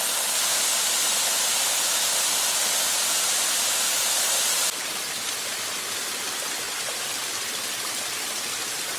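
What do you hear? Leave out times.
Running water in three cut scenes. First a small waterfall splashing steadily, the loudest part.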